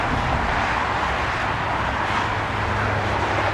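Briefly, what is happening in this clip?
Mitsubishi CRJ-900's twin rear-mounted GE CF34 turbofans at climb power, a steady rushing jet noise that grows a little louder as the airliner comes overhead.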